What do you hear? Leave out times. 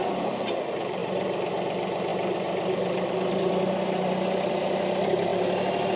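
Branson 2515h compact tractor's three-cylinder diesel engine running under load, its pitch rising and falling as the front loader and tooth-bar bucket work a small tree's root ball out of the ground.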